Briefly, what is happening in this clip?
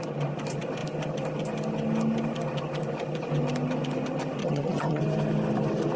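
Extra-fine nib of a Pilot Kakuno fountain pen scratching on paper in quick short strokes, a faint run of small irregular ticks over a low steady hum.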